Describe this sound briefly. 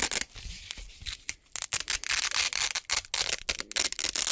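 Hook-and-loop (Velcro) fastener strips being ripped apart by hand over and over, a crisp, crunchy tearing. The rips come in quick runs broken by short pauses.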